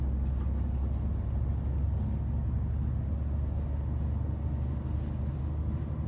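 Alexander ALX400 double-decker bus's diesel engine running under way, heard inside the lower deck: a loud, steady low drone with a faint whine rising slowly above it.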